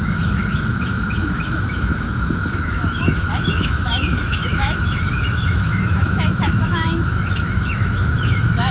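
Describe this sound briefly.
Birds chirping and singing over a steady high hum and a constant low rumble.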